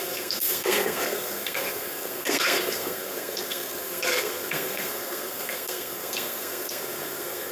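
A metal spatula clattering against a frying pan and tray a few times, loudest about two seconds in, over a faint crackle of frying oil and a steady low hum.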